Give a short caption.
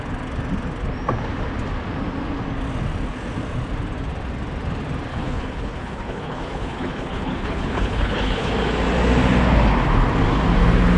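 City street traffic.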